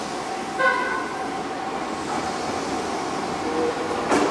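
Electric subway train running through an underground station, a steady rumble with faint steady tones, broken by a short pitched beep a little under a second in and a sharp clack near the end.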